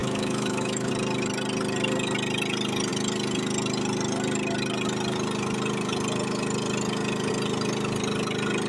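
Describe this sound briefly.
Small motor boat's engine running steadily while under way.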